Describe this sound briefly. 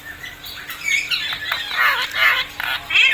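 Alexandrine parakeet and Indian ringneck parakeet chattering.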